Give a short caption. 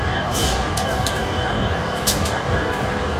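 Union Pacific intermodal freight cars rolling slowly past.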